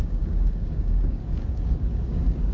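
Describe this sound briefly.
Steady low rumble of a car driving along a highway, heard from inside the cabin: engine and tyre-on-road noise.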